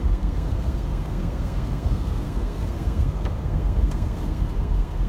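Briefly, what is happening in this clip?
Steady road noise inside a car driving on a rain-soaked road: a low rumble of engine and tyres with a fainter hiss of wet pavement, and an occasional light tick.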